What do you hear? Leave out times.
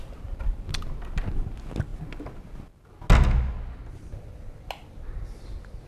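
Knocks, thuds and rustling as a wooden interior door is opened and shut, with handling and footstep noises.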